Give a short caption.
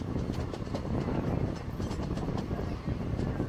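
Passenger train running along the track: a steady rumble with irregular clacks and knocks from the wheels and running gear.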